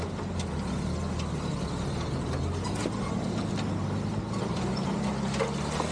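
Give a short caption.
Vintage Dodge M37 wrecker's flathead inline-six engine running under load as the truck drives off-road, its pitch stepping up and down with throttle and gear changes.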